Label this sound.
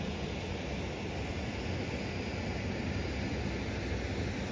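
jet engine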